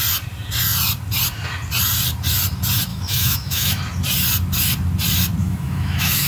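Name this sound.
spray paint can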